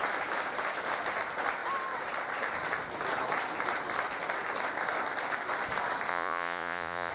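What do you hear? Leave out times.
Football crowd and match officials applauding, with many hands clapping in a dense, steady round of applause that does not let up.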